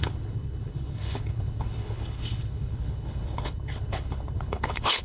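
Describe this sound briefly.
Handling noise of a phone camera being gripped and moved inside a car: rustling and scraping.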